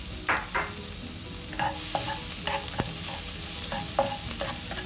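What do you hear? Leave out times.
Minced garlic sizzling steadily in hot oil in a non-stick wok.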